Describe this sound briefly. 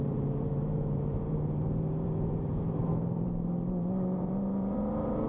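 Car engine under hard driving, heard from inside the cabin.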